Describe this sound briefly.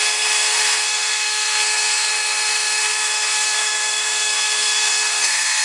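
A few light clicks.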